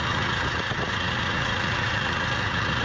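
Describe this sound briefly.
An engine idling steadily.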